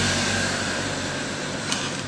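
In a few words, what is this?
vehicle engine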